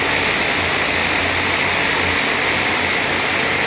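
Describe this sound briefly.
Pressure washer running steadily: an engine's even hum under the hiss of water jets from a rotary surface cleaner spraying a concrete floor.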